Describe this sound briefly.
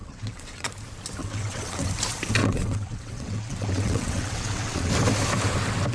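Surf washing over a cobble beach and around a plastic sit-on-top kayak, with scattered sharp knocks.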